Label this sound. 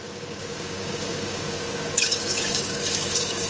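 pouring water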